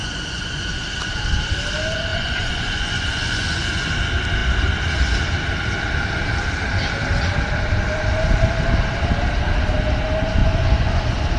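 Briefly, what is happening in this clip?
E233 series 5000-subseries electric train pulling away from the platform: its VVVF inverter and traction motors give a whine that glides upward in pitch as it accelerates, over a low rumble of wheels on rails.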